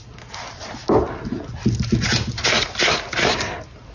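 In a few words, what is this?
painting on paper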